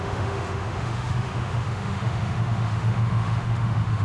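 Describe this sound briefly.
Sports cars passing at motorway speed, with engine notes and tyre and wind roar.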